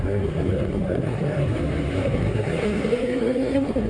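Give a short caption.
Snowmobile engine revving up and down again and again as the throttle is worked through the corners, heard from on board the racing sled over a steady rush of noise.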